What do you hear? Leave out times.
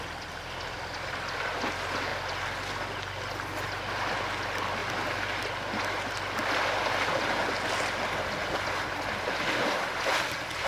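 River water rushing and splashing around an African bush elephant as it wades through the shallows and climbs out.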